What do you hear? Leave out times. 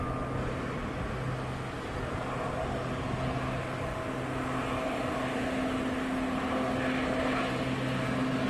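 De Havilland Canada Dash 8-400 turboprop, with its twin Pratt & Whitney PW150A engines and six-bladed propellers, climbing out after takeoff and passing overhead.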